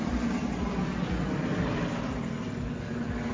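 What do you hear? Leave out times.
Engine noise of an aircraft flying past, its note falling in pitch as it goes by.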